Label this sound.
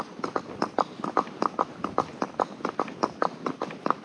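horse hooves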